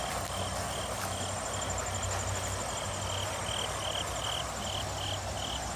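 A shallow creek trickling over rocks, with an insect chirping in a steady rhythm, about two to three chirps a second.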